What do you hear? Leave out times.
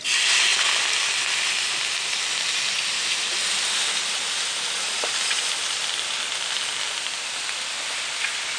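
Löyly: water poured from a ladle onto the hot stones of a wood-fired IKI mesh-cage sauna stove, hissing into steam.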